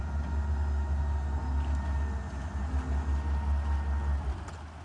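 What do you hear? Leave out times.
Tour boat's outboard motor running steadily.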